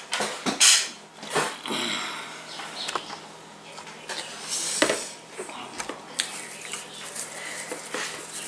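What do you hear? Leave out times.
Popcorn rustling and crackling as a hand digs into a plastic bowl and picks out pieces.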